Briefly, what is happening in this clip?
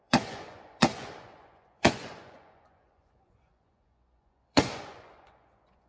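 Five shotgun shots.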